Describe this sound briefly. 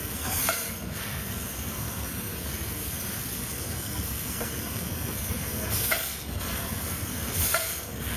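Eagle 30 kW fiber laser cutting 20 mm stainless steel: a steady rushing hiss and rumble of the cutting head at work, broken by five short, louder hissing blasts, one of them throwing a spray of sparks from the cut.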